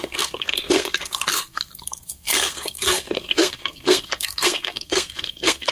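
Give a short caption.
Close-miked crunching bites and chewing of crispy, batter-coated Korean fried chicken, the crust crackling in rapid, dense crunches.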